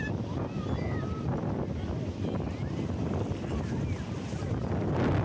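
Wind noise on the microphone over the wash of shallow sea surf, with splashing near the end as a child slaps the water with his hands.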